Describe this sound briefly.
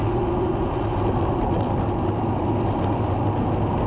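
Steady wind rush and road noise on a handlebar-mounted action camera's microphone as a road bike rolls along at speed, with a constant low hum running through it.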